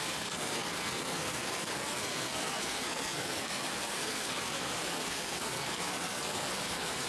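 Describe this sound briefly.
Heavy rain falling on wet pavement, a steady dense hiss of drops splashing on the paved surface and its puddles.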